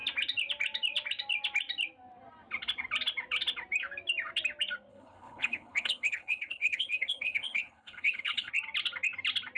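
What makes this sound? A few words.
bulbul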